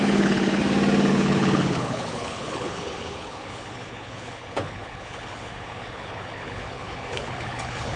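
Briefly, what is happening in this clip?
Mercedes-Benz off-road trial truck's diesel engine working under load on steep dirt, its note rising and falling with the throttle.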